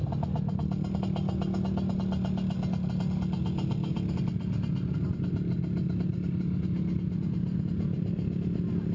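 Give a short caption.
Several race ATV (quad) engines running together, a steady engine drone with no big revs.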